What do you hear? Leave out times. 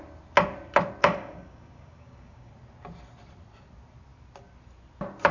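Broad-bladed knife chopping garlic on a wooden cutting board.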